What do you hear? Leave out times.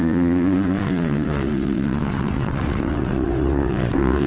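Motocross bike engine heard from on board, revving up and falling back over and over as the rider accelerates, shifts and rolls off the throttle around a dirt track.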